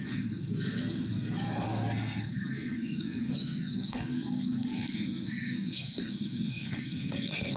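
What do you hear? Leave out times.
Outdoor ambience.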